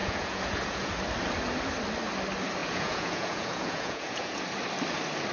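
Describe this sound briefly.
River flowing: a steady wash of running water.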